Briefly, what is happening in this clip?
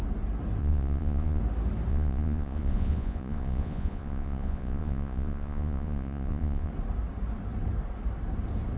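A car driving along a city street, heard from inside the cabin: a steady low rumble of engine and tyres on the road.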